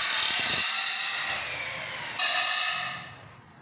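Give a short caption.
Angle grinder with an abrasive disc grinding the surface of a steel bar clean for forge welding: a loud, harsh grinding noise over a steady high whine.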